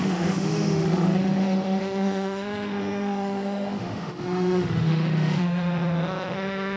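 Engines of old hatchback race cars running hard on a dirt stubble-field track, their pitch rising and falling as the cars accelerate and pass.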